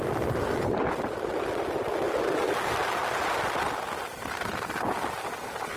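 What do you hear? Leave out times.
Wind rushing over the microphone on a moving motorcycle.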